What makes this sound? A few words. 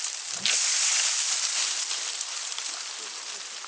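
leaves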